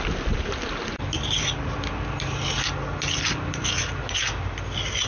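A kitchen knife being sharpened on a hand-held stone. Starting about a second in, the blade rasps back and forth across the stone in short scraping strokes, about two or three a second.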